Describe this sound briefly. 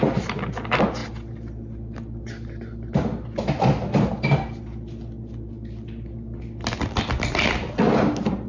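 A deck of Moonology oracle cards being shuffled and handled on a stone countertop.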